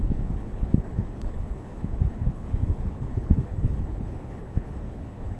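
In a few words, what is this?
traffic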